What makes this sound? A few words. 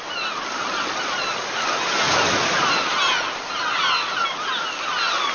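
waves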